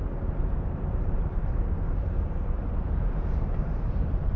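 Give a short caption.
Volvo FH460 truck's six-cylinder diesel engine running steadily under way, heard from inside the cab with tyre and road noise.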